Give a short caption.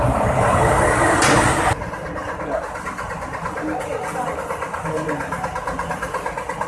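Busy street ambience: people talking in the background and car traffic.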